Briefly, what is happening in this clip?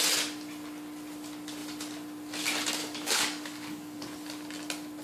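Christmas wrapping paper being torn and crinkled off a gift box by hand, in irregular bursts of ripping and rustling. A faint steady hum runs underneath.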